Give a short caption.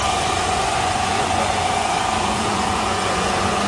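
Indistinct voices of a group talking over a steady mechanical hum.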